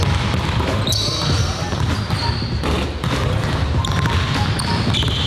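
Basketball being dribbled on a hardwood gym court.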